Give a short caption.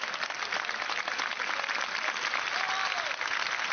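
Large stadium crowd applauding, a dense, steady clatter of many hands clapping.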